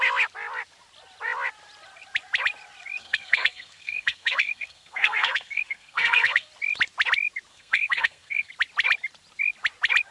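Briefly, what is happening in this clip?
Common quail calling.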